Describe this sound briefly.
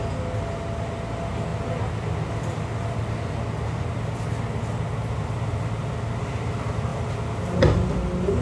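Kintetsu 3200 series train's Mitsubishi GTO VVVF inverter whining as the train accelerates.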